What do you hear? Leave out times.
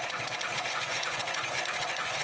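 Cowboy 71008R automatic heavy-duty sewing machine stitching through thick twisted rope, running with a rapid, even clatter of the needle.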